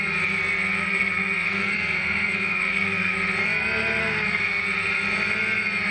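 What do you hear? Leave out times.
DJI Phantom 1 quadcopter's electric motors and propellers whining steadily, heard up close from the camera mounted on the drone.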